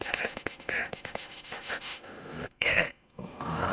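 Squeaky, animal-like vocal noises made by people's voices, fast and bending in pitch over a scratchy rubbing noise, with a brief drop about two seconds in before more squeals.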